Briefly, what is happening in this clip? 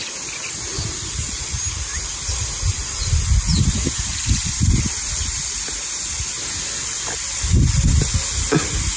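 Steady hiss of water spraying from sprinkler irrigation jets, with wind gusting on the microphone in uneven low rumbles.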